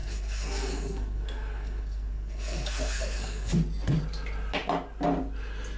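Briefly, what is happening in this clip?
Electric eraser buzzing and rubbing on paper in short stretches, lifting graphite to lighten an area of pencil shading.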